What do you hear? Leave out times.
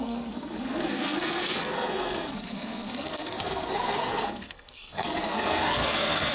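Electric motor and geared drivetrain of a 1/10-scale RC crawler whining as it crawls over rough dirt, the pitch rising and falling with the throttle.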